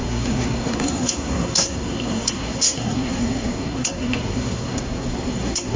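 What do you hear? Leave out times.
Light metallic clicks and taps of hand tools working on a truck diesel engine, coming irregularly over a steady low hum.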